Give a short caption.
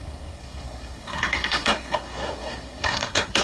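Thin cardboard cereal box being pulled and torn apart by hand: faint, irregular crackles and short rips, with a few louder tears scattered through.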